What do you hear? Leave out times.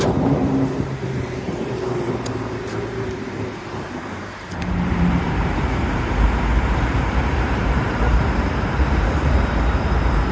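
Motor vehicle running close by.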